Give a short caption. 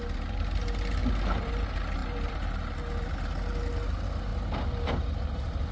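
Heavy diesel machinery running steadily.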